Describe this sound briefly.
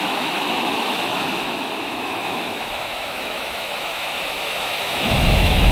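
Sea surf washing onto a beach, a steady rushing hiss.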